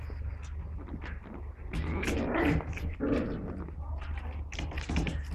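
Six-week-old puppies playing together, making small puppy vocal sounds amid a run of short scratching and scuffling noises on blankets, busiest between about two and three and a half seconds in.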